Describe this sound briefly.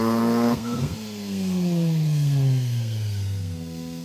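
Honda Civic Type R FK8's turbocharged 2.0-litre four-cylinder running through a full titanium catback exhaust.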